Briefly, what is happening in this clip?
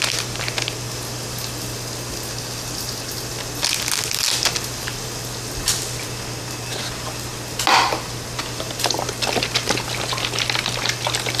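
Plastic food packets and a plastic container crinkling and light knocks against a ceramic bowl as toppings are shaken onto a bowl of rice, in scattered short bursts.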